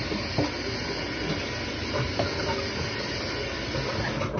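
Kitchen faucet running into a stainless steel sink: a steady rush of water that starts suddenly as the tap is turned on and drops away just before the end, with a few light knocks.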